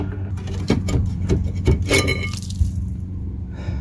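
A few light metallic clicks and clinks as a rusty rear brake caliper bracket and its bolts are handled and lifted off the hub, the most distinct about two seconds in, over a steady low hum.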